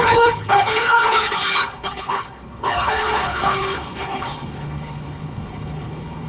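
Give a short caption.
Bus basuri horns, multi-trumpet 'telolet' air horns, playing a tune in stepping notes.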